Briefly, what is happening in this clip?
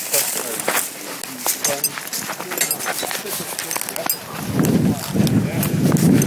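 Indistinct voices of people talking at a distance.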